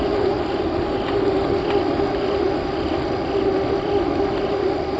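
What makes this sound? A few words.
vehicle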